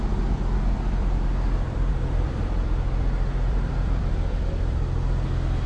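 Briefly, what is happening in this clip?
Street traffic: a steady low rumble with car engines and tyres.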